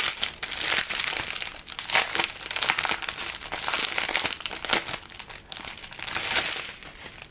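Thin plastic bags of diamond painting drills crinkling as a strip of drill packets is handled and unfolded, with a brief lull about three-quarters of the way through.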